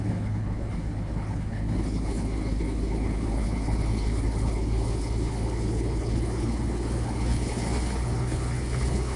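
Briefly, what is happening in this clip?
A 550 bhp Volvo grab lorry's diesel engine with a straight-through Truckmax exhaust, heard from inside the cab, pulling steadily at road speed.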